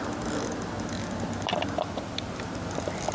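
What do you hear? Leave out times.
Spinning rod and reel being handled while a biting fish is worked in.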